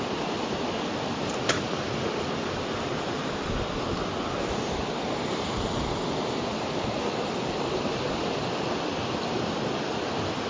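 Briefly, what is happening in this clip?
Steady rushing of a small mountain stream running over a shallow riffle into a pool.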